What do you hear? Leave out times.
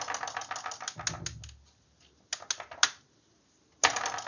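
Steel marbles rolling along a wooden marble-divider track, making faint, rapid clicking as they run over its row of channel holes.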